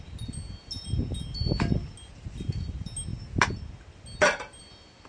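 Wind chimes tinkling with light high notes, over wind rumble on the microphone in the first couple of seconds. About four sharp clicks and knocks of small objects being handled on a table, the loudest sounds, come in the second half.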